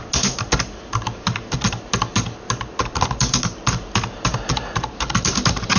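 Typing on a computer keyboard: a quick, irregular run of key clicks as a file name is typed.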